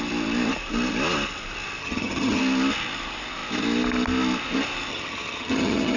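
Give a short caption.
KTM dirt bike's engine revving in repeated short bursts, the pitch climbing and dropping as the throttle is opened and shut, with a few sharp knocks from the bike striking rocks.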